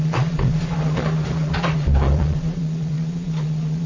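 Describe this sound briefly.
Steady low hum.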